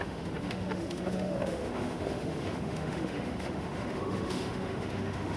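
Footfalls of a pack of runners in running shoes on asphalt, a steady patter of many overlapping steps, with faint voices in the background.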